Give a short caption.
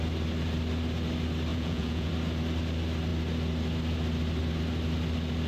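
Cessna 172's piston engine and propeller heard from inside the cabin, a loud steady drone with a deep hum and unchanging pitch, running at constant power.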